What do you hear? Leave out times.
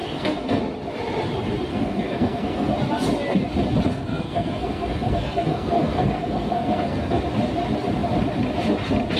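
Suburban passenger train running at speed, wheels clattering over the rail joints, heard from the open doorway of a coach, with a steady whine over the clatter.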